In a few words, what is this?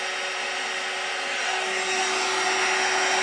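heat gun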